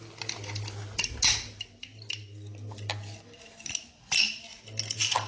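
Metal clicks and clinks of a round steel padlock and its key being handled, with the key pushed into the lock. Several sharp clicks, the loudest about a second in and again about four seconds in.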